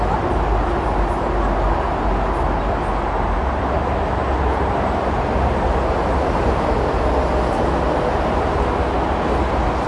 Westend, Berlin, Germany - Berlin's loudest sonic place?
This S-Bahn station sits in the middle of 2 motorways - the busiest route in and out of the city. Waiting there one is constantly surrounded and immersed in traffic. Sometimes you can't even hear the trains arriving. The Berlin Senate's publication on city noise describes this as Berlin's noisiest spot.